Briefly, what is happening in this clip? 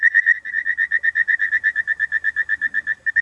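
Chilean four-eyed frog (Pleurodema thaul) calling.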